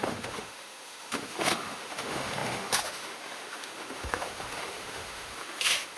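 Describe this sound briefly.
Shovelfuls of gravel and stones dumped onto a steel screen over a sluice box, clattering and rattling irregularly on the metal, over water running steadily down the sluice.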